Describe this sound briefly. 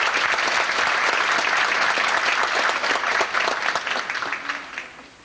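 Theatre audience applauding, dense and steady.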